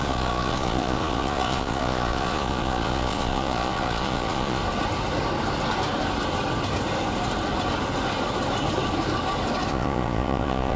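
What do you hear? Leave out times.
Small motorized rail trolley (draisine) running along narrow-gauge track: its small engine running steadily under the wheels' noise on the rails.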